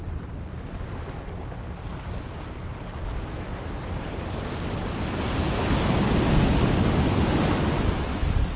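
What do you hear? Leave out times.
Ocean surf breaking and washing up the beach.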